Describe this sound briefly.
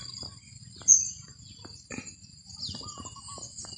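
Outdoor birdsong.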